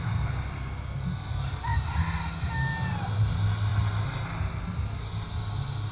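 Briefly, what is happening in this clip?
Cordless electric grass trimmer, a Makita replica, running as its spinning head cuts through grass and weeds: a steady high whine over an uneven low rumble.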